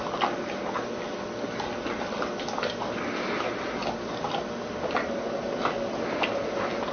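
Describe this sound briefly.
Dog licking and eating from a stainless steel bowl: irregular small clicks and wet smacks as its tongue and teeth work against the metal, over a faint steady hum.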